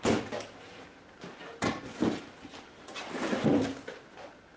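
A sheet of plywood handled and laid down onto a cardboard box: four sharp knocks, with a brief rustle of handling just before the last.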